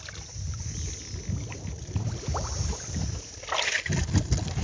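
Creek water sloshing and mud churning around a person's legs as he wades through a soft, deep creek bed, with a steady high insect hum behind it. A louder swish of water comes near the end.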